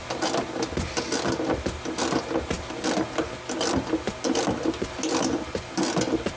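Hand ratchet backing out a small 8 mm bolt, its pawl clicking in quick, uneven strokes. The bolt is long and finely threaded, so it takes many turns to come out.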